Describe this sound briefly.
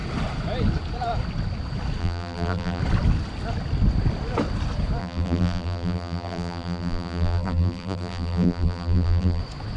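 Water lapping and splashing against a bamboo raft drifting down a river, with wind rumbling on the microphone. A thin steady high tone runs underneath.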